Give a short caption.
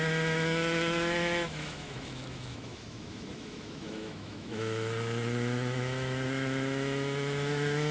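Onboard sound of a single-seater race car's engine under full throttle, rising in pitch.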